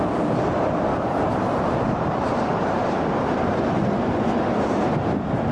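Wind buffeting the camera's microphone outdoors, a steady loud rushing rumble with no distinct events.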